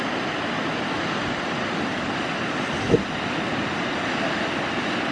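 Steady roar of wind and ocean surf breaking against sea stacks and cliffs, with one brief low thump about halfway through.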